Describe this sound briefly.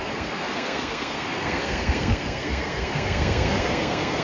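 Small sea waves washing up on a sandy beach, with wind buffeting the microphone.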